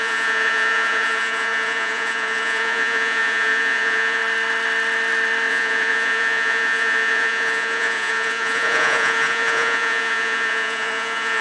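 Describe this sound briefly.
Electric motor and propeller of a Multiplex EasyStar RC plane, heard from a camera on board, running with a steady whine.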